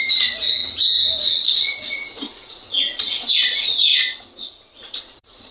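Small birds chirping, with a quick run of three or four short downward-sliding calls about two and a half seconds in. Faint clicks of eating underneath, fingers working rice and greens.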